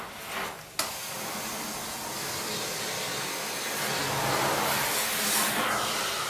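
Carpet steam-cleaning extraction wand hissing steadily as it sucks air and water from the carpet. The rush dips briefly and comes back with a sharp click about half a second in, and grows louder around the middle as the wand is pulled across the carpet.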